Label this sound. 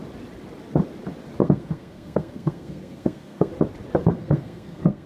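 fireworks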